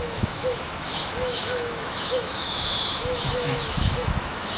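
A bird calling with a run of short, low hooting notes at uneven spacing, with a higher buzzy call about halfway through. A few low bumps sound near the end.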